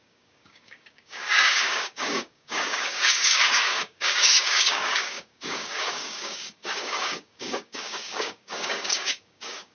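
Can of compressed air duster blowing through its straw in about ten short bursts of hiss, some up to a second long with brief gaps between them, clearing dust out of a computer's power supply.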